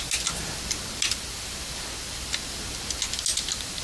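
Computer keyboard keys clicking faintly as a few characters are typed: three quick keystrokes at the start, a single one about a second in, and a quick run of about four near the end.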